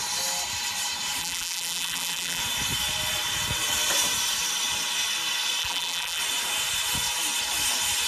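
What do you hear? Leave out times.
Small saddle-tank steam locomotive giving off a steady hiss of escaping steam as it moves slowly along the track, with occasional low knocks and clanks underneath.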